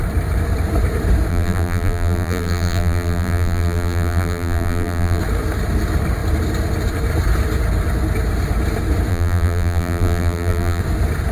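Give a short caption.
IMT 539 tractor's three-cylinder diesel engine running steadily, pulling a harrow, with a deep, even rumble.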